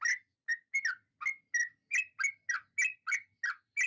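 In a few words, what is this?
bulbul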